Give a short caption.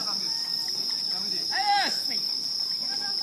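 Steady high-pitched chorus of night insects, a continuous shrill trill.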